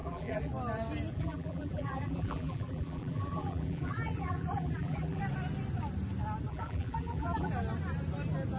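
People talking over a steady low rumble of engines and street traffic from a line of motorcycle tricycles.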